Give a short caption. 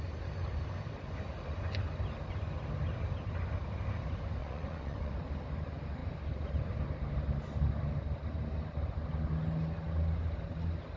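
Tram running past.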